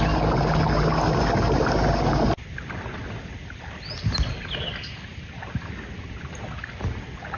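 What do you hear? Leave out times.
Ambient sound from a kayak on a calm river: a steady hiss with a low hum.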